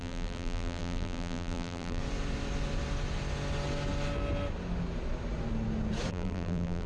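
BMW E30 inline-six race engine running hard at racing pace, heard from inside the stripped cabin, its revs stepping up and down through the corner. Two short hissy bursts come near the end.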